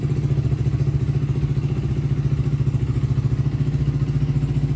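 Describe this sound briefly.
A 2014 Yamaha YZF-R125's single-cylinder four-stroke engine idling steadily through an aftermarket Blackwidow exhaust with its baffle fitted.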